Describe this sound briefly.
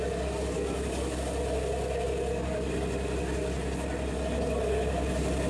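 Passenger ferry's diesel engine running with a steady low drone, heard from on board while under way.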